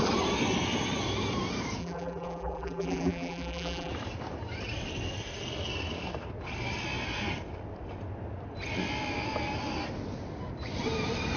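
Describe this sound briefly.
Electric RC monster truck (Traxxas E-Maxx) driving in snow.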